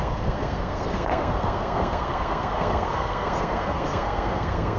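Toyota 4Runner driving slowly along a muddy, puddled trail, heard from its hood: a steady rumble of engine, tyres and wind, with one sharp knock a little over a second in.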